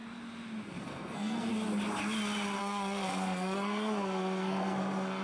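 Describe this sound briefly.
Rally car engine at high revs, growing louder as the car comes close. Its pitch dips and rises a few times.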